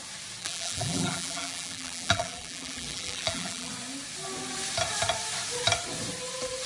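Shirataki noodles and shrimp sizzling in a non-stick frying pan while a spatula stirs and tosses them, with a steady hiss and sharp clacks of the spatula against the pan every second or so.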